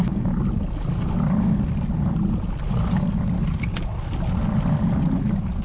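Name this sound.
wind noise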